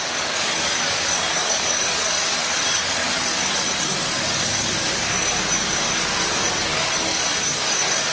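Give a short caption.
Electric 450-size RC helicopter (HK450 GT Pro) at hover: a steady high-pitched whine from the brushless motor and gears over the whoosh of the spinning rotor blades.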